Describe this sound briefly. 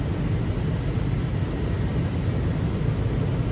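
Steady drone of an aircraft's engine in flight, loud and unchanging, with a faint high whine held over it.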